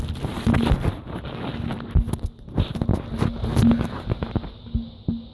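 Handling noise from a phone camera set low in grass: irregular knocks, bumps and rustling of grass against the microphone as it is moved and adjusted by hand, with a few louder knocks.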